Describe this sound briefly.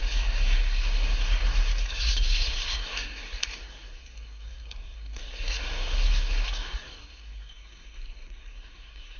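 Two-stroke gas stick edger idling with a throbbing, uneven beat.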